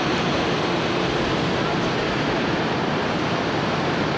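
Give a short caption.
Niagara Falls: the steady rush of the falling water, an even noise with no breaks.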